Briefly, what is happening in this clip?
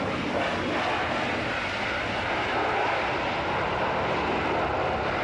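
Boeing 737-800's CFM56-7B jet engines running loud and steady as the airliner rolls out on the runway after landing, ground spoilers raised.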